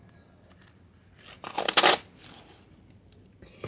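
A brief rustling burst of packaging being handled, about two seconds in, with a few faint ticks after it.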